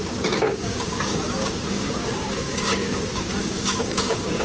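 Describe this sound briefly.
Food sizzling on a hibachi teppanyaki griddle while the chef's metal spatulas clack and scrape against the iron. The clacks come irregularly.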